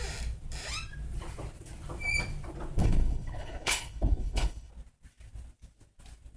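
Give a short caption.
A door's hinges squeak in long wavering glides as it is opened into a room.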